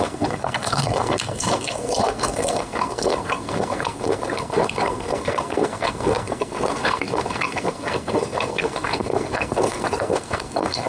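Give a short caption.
Close-miked biting and chewing of cooked black tiger prawns, with a shell being pulled apart by hand: a dense, continuous run of crunches and small clicks.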